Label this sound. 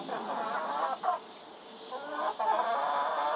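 chicken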